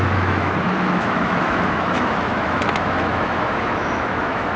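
Steady outdoor background noise like distant road traffic. A low hum stops about a second in, and there are a few faint clicks near the middle.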